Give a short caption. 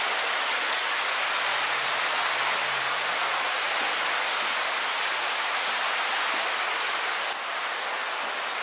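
Steady rushing noise of water in a narrow concrete tunnel.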